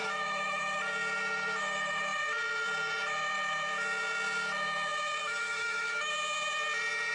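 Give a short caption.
German two-tone sirens of several approaching fire service vehicles, high and low tones alternating steadily, with more than one siren sounding out of step with the others.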